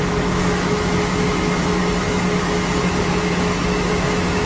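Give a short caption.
Inside a tram running along the line.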